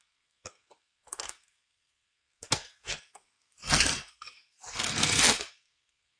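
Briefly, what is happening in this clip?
Scattered light clicks and taps of small parts being handled on a laptop motherboard while an SSD is fitted.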